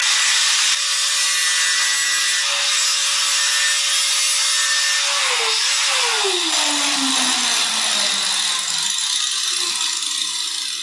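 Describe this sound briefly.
Angle grinder spinning up and cutting a piece off the concealed mixer's fitting: a harsh, loud hiss over the motor's steady whine.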